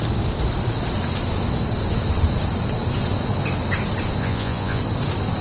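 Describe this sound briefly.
Steady high-pitched buzzing chorus of insects in woodland.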